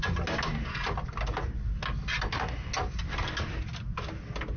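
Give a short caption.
Irregular clicks and light knocks as metal and plastic parts inside a Dell Precision 7920 workstation tower's chassis are handled and fitted.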